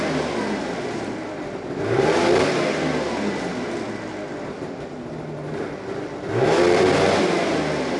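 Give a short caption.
2004 Arctic Cat Sno Pro 440 race snowmobile's two-stroke engine being revved in throttle blips.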